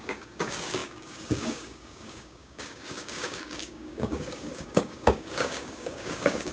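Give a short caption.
Plastic snack wrappers crinkling and rustling as packets are handled and opened by hand, with scattered light knocks and taps.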